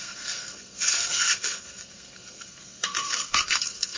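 Paper rustling as a sheet is slid into place, then a Stampin' Up! Modern Label craft punch is pressed down and clacks as it cuts through the patterned paper: a quick cluster of sharp clicks near the end, the loudest a solid snap about three and a half seconds in.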